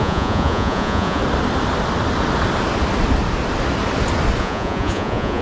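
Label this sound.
river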